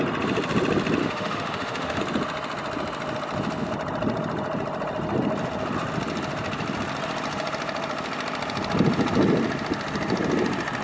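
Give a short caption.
Single-cylinder diesel engine of a two-wheel walking tractor running steadily under load while its cage wheels plow through flooded paddy mud, with a steady whine above the engine note.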